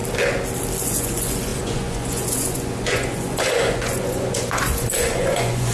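Scattered light clatters and rattles of a plastic ball knocking around inside a tiered plastic track cat toy as a kitten bats at it, several irregular hits over a few seconds.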